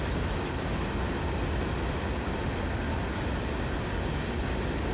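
Empty coal train's hopper cars rolling past: a steady rumble of steel wheels on rail.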